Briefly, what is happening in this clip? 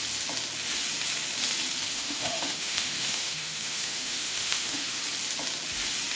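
Sliced onions with garlic, green chillies and ground spices sizzling in hot oil in a nonstick pan as a wooden spatula stirs them. A steady frying hiss runs throughout, with light scattered ticks from the spatula.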